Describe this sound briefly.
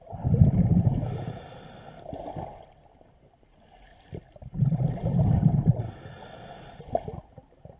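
A diver breathing through a regulator underwater.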